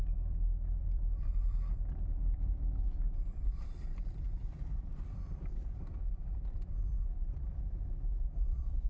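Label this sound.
car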